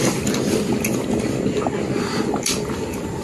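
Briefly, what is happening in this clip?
Dishes and utensils clinking.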